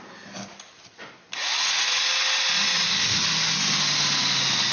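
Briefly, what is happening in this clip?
A few faint knocks as the iPod touch is pressed into a wooden holding block.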